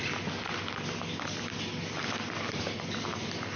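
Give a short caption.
Crinkly plastic bag crackling as breadcrumbs are shaken out of it onto a plate, in many short irregular crackles and ticks.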